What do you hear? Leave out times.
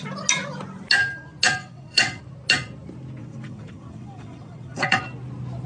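Hand hammer striking the steel piston-rod end of an excavator hydraulic cylinder with sharp, ringing metal clinks, knocking the rod and piston out of the barrel.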